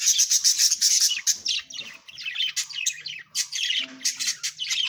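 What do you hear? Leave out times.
Budgerigars chattering and chirping: short chirps throughout.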